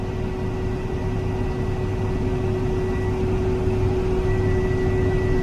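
Desna-Polesye GS12 combine harvester's engine and grain unloading auger running steadily at moderate revs, heard inside the cab: a constant low hum with a steady whine over it.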